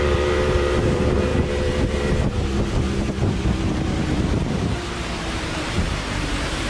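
Outboard motor of a small open motorboat running at speed, with wind buffeting the microphone and water rushing past the hull. About two and a half seconds in, the motor's steady tone drops slightly in pitch and grows fainter under the wind and water noise.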